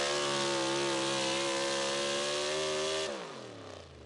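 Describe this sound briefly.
Pro Stock 4x4 pickup's big-block V8, carbureted on a single four-barrel, at full throttle pulling a weight-transfer sled.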